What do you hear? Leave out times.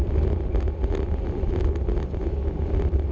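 Wind rushing over a bike racer's camera microphone at racing speed: a steady, heavy low rumble, with a few short sharp clicks along the way.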